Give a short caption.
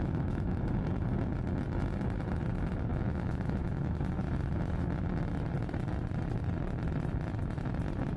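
Long March 6A rocket firing its core-stage engines and solid boosters through liftoff and ascent: a loud, steady, deep rumbling noise that holds level throughout.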